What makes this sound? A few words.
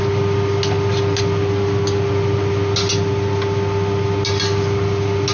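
spatula on wok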